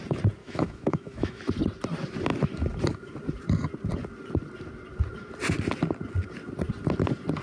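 Footsteps and knocks from someone moving around a house, uneven thumps and clicks a couple of times a second, with a faint steady hum underneath.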